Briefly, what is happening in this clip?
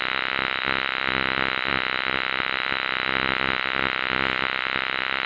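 A steady chorus of frogs calling, an even, rapid buzzing pulse that carries on without a break.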